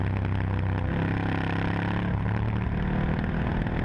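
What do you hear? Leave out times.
Ducati 1198 superbike's L-twin engine at full throttle with heavy wind rush.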